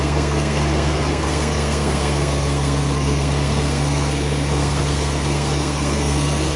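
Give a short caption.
Large band sawmill's drive machinery running with a steady, loud low hum.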